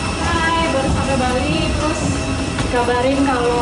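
Steady low rumble of aircraft and airport ground noise at an open airliner door, with voices talking over it.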